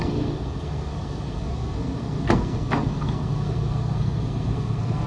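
Driver's door of a Honda Acty kei truck being unlatched and pulled open: two sharp clicks about half a second apart over a steady low hum.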